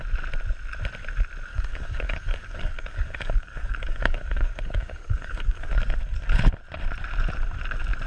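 Mountain bike descending a bumpy dirt trail, heard from a rider-mounted camera: heavy wind buffeting on the microphone, with constant rattling and knocks from the bike over roots and bumps and a steady high whir underneath.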